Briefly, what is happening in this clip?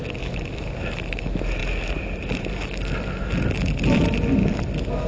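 Footsteps crunching through packed snow, with a low wind rumble on the microphone.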